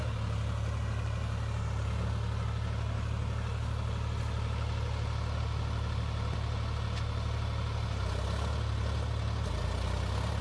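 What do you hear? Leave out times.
Sonalika DI 47 RX tractor's diesel engine running steadily under load while it drives a Shaktiman rotavator tilling paddy stubble.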